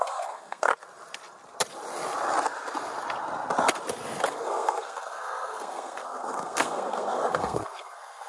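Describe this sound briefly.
Skateboard wheels rolling on the concrete of a skatepark, the rumble swelling and fading as the rider rides the transitions. It is broken many times by sharp clacks from pops, landings and trucks striking the coping.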